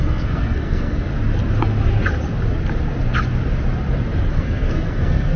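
Street ambience: a steady low rumble of road traffic, with a few short high chirps scattered through it.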